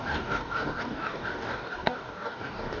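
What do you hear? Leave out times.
Mountain bike being ridden over a dirt trail: rolling and rattling noise from the bike.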